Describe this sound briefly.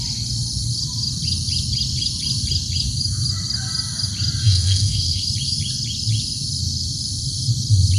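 Steady high-pitched insect chorus with a fast pulsing trill, over a constant low rumble, with short bird chirps scattered throughout.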